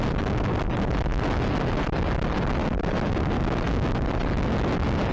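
Strong wind buffeting the microphone on a moving boat: a loud, steady rush with a heavy low rumble.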